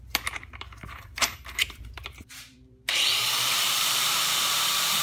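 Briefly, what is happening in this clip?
Clicks and knocks as a metal cut-off wheel is fitted and locked onto a 4-inch Makita angle grinder.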